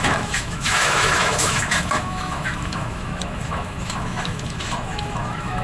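Metal spatula stirring chicken pieces in a pan of liquid: wet squishing and scraping in the first two seconds, with a sharp clack of the spatula against the pan about two seconds in, then a quieter steady simmer.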